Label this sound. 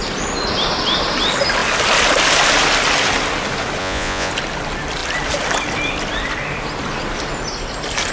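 stream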